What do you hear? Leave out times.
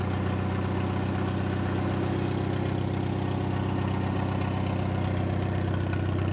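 The 1962 Farmall 140's four-cylinder gasoline engine runs cold on extra choke, through a straight exhaust pipe. Engine speed is unsteady.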